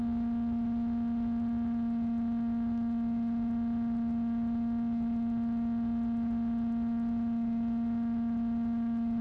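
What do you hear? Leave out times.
Steady electrical buzz at one fixed pitch with a string of overtones, carried on the audio track of an analog FPV video recording; the pitch never follows the throttle.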